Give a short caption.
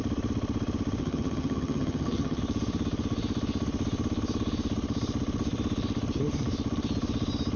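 Beta dirt bike engine idling steadily.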